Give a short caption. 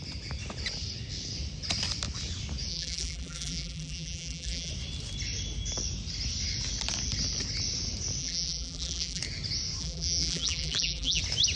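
Outdoor chorus of insects shrilling steadily at a high pitch, with birds chirping.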